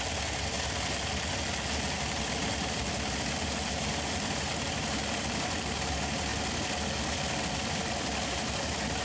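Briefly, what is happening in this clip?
Motor-driven metal shaft spinning, with a loud continuous rushing whir.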